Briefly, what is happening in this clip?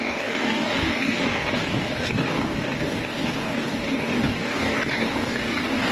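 Mountain bike rolling fast along a dirt trail: wind rushing over the microphone and tyres rumbling on the ground, with many small rattles and knocks from the bike over the rough surface.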